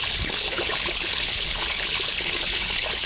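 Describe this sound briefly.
A jet of water from a pipe pouring into a pond and splashing steadily on its surface.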